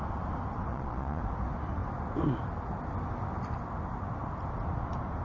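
Crickets and other insects chirping steadily over a low, even background hum, with one brief faint sound about two seconds in.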